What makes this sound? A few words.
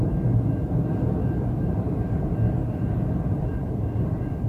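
train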